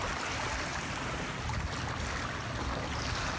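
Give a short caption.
Small waves washing on a sandy shore in shallow water, with wind rumbling on the microphone.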